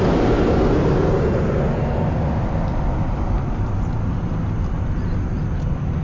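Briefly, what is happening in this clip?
Wind rumbling on the microphone of a 360 camera carried on a ride.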